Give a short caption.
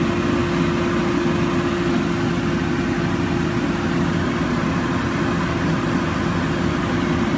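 Techno 4x8 HD CNC router running, its spindle and dust collection making a steady, unbroken drone with one constant tone.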